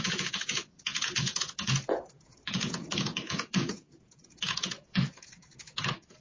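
Typing on a computer keyboard: keystrokes in several quick runs with short pauses between them.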